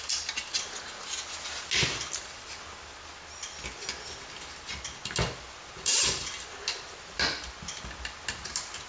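Cable ties being threaded through a 3D-printed plastic quadcopter frame and pulled tight, with scattered clicks and knocks as the plastic parts are handled. The loudest knock comes about two seconds in, and a short rasp comes about six seconds in.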